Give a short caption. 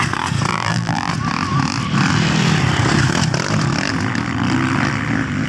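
Motocross dirt bike engines running and revving during a race, their pitch rising and falling.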